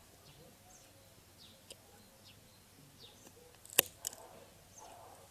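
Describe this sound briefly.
Bypass pruning secateurs snipping rose canes.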